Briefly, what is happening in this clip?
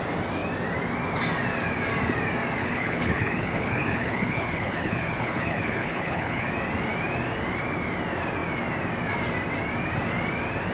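A siren wailing.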